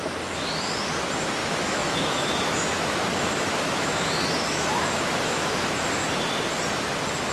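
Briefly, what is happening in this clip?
Forest ambience: a steady rushing stream fades in and later slowly fades out.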